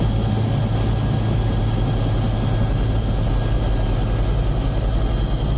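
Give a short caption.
Helicopter cabin noise in flight: the turbine engine and rotor running steadily with a deep constant drone and a thin high whine over it.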